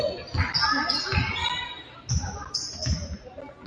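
Basketball dribbled on a hardwood gym floor, bouncing steadily about twice a second, with voices calling out in the echoing gym.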